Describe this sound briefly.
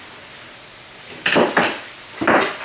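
Irregular knocks, clicks and light clatters of small hard objects being handled and set down on a table.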